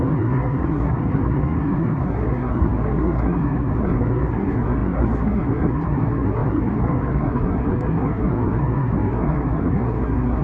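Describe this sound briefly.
Steady engine drone and rushing air inside the passenger cabin of an Airbus A321neo airliner, a deep, even rumble with no breaks.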